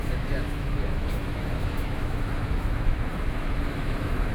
Nong'an St., Zhongshan Dist. - walking in the Street
walking in the Nong'an St.., Traffic Sound, toward Songjiang Rd., Binaural recordings, Zoom H4n+ Soundman OKM II